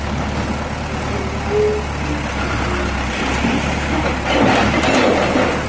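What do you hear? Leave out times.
John Deere backhoe loader's engine running steadily while the bucket works at broken concrete slab, with scattered short clanks and knocks of steel on concrete throughout.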